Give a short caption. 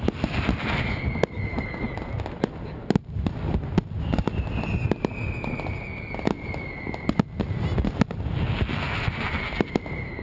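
Mascletà firecrackers going off in a dense, continuous rattle of rapid bangs.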